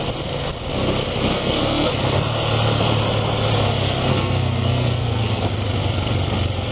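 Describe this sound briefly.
ATV engine running steadily as the quad rides along a dirt trail, heard from on board the machine, with tyre and trail noise mixed in.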